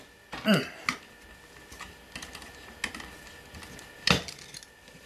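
A screwdriver working small screws on the aluminium plate of a VHS-C tape drive: scattered clicks and taps of metal on metal, the sharpest about four seconds in.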